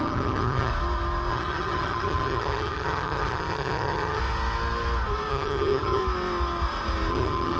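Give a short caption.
Late model stock car's V8 engine heard from inside the cockpit on a lap.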